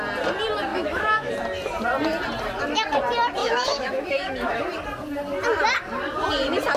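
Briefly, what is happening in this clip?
Children's chatter: several young voices talking over one another.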